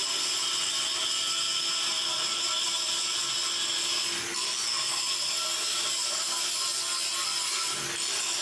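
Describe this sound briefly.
Angle grinder with a red abrasive disc grinding a leaf-spring steel blade.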